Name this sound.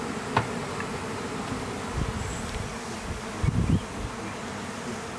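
bee swarm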